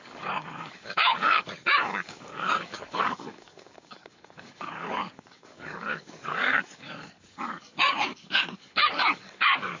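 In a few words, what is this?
puppy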